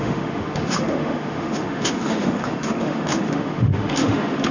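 Close-up chewing with scattered sharp, wet mouth clicks, and fingers gathering rice across a steel plate. A dull thump about four seconds in.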